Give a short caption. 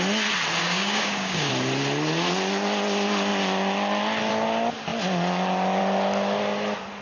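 Mitsubishi Lancer Evo IX's turbocharged four-cylinder engine driven hard, revving up and dropping back again and again, with abrupt breaks at gear changes and lifts off the throttle.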